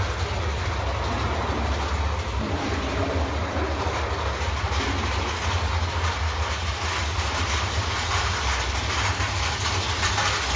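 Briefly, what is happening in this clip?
Big Thunder Mountain Railroad mine-train roller coaster running along its track, heard from a seat on the train.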